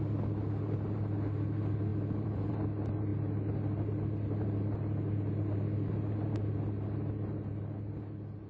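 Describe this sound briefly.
Boat's outboard motor running steadily.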